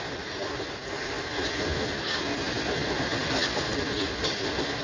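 Passenger train coaches running on the rails, heard from a coach window: a steady rumble of wheels on track, with a few faint clicks over the rail joints.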